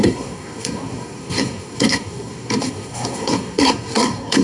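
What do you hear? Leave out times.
Spatula clanking and scraping against a metal wok while stir-frying.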